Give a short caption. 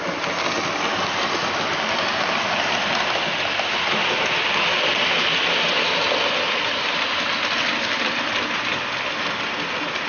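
Model trains running on the layout track: a steady whirr of small locomotive motors and wheels rolling on the rails.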